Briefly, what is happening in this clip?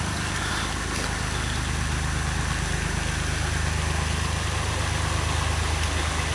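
Narrowboat engine running steadily at low cruising speed, a low even hum that grows louder as the boat comes close and passes.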